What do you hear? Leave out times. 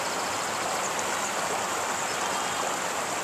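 Shallow rocky river running steadily over flat stone ledges and small cascades, a constant rush of water.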